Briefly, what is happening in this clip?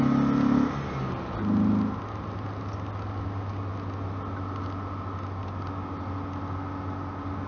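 Opel Kadett C Coupe's 2.0-litre fuel-injected four-cylinder engine and exhaust, heard from inside the cabin while driving. The engine note grows louder in stretches.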